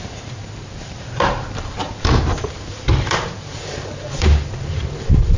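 Several scattered knocks and clicks, some with a low thump, the sharpest a little over one and a half seconds in.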